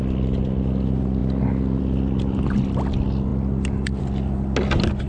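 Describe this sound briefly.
Steady low drone of a motorboat's engine running at constant speed.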